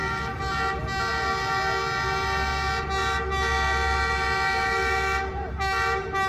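Diesel locomotive air horn sounding a long chord of several notes for about six seconds, then two short toots near the end. It warns the crowd at a level crossing that a freight train is approaching.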